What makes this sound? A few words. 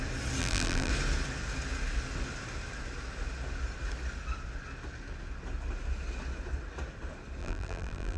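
freight train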